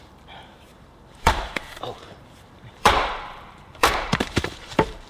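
Axe splitting firewood on a chopping block: three sharp strikes into the wood, the last followed by several lighter knocks.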